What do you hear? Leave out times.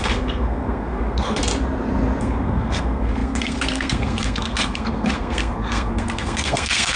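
Small dogs crunching dry food, in several short bursts of crackly chewing with quieter gaps between them.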